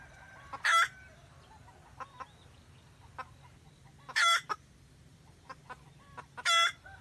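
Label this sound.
junglefowl hen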